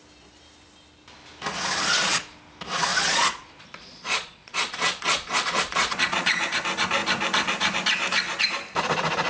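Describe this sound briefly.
Hand file sharpening the steel teeth of a Japanese maebiki saw: runs of quick, rasping file strokes, broken by a few short pauses.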